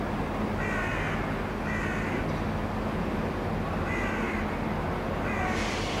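A crow caws four times, each caw about half a second long, over the steady low running of a Class 67 diesel locomotive's engine as it approaches slowly at low power.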